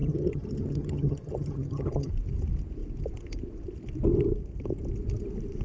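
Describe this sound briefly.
Underwater water noise heard through a GoPro's waterproof housing: a muffled, steady low rumble and sloshing from a snorkeler swimming, with a few sharp knocks.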